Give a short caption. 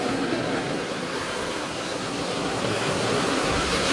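Black Sea surf breaking on a pebble beach in choppy, storm-stirred water.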